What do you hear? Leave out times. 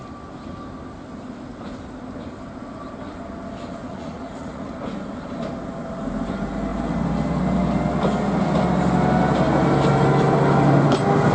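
Ikawa Line diesel locomotive No. 7, dressed as Toby, approaching with its train.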